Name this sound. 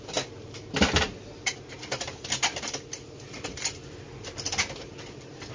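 gas stove parts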